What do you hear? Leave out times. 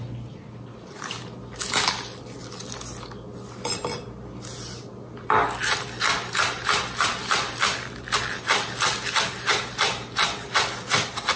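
Chef's knife chopping green onions on a wooden cutting board.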